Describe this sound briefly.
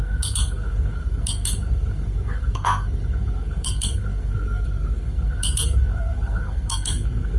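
Computer mouse button clicks on a DVR menu.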